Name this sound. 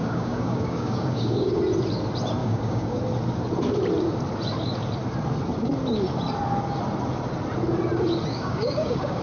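pigeon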